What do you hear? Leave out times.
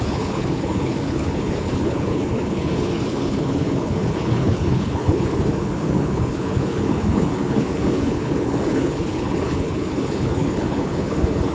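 Steady running noise of a diesel-hauled train heard from inside a carriage: a continuous low rumble of wheels on rail with the Class 47 locomotive's diesel engine working under power.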